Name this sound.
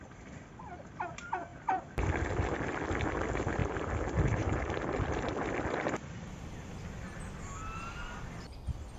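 chicken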